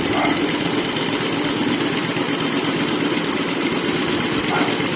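Jack F4 direct-drive industrial lockstitch sewing machine running steadily at its low speed setting, the needle stitching through fabric in a fast, even rhythm.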